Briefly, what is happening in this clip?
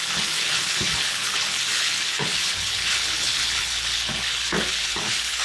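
Julienned vegetables sizzling steadily in a deep frying pan over high heat, while a wooden spatula stirs them and knocks against the pan a few times.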